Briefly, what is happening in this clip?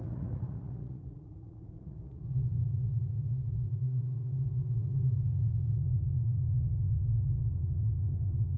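2014 Corvette Stingray's 6.2-litre LT1 V8 through a custom exhaust, heard from inside the cabin while driving.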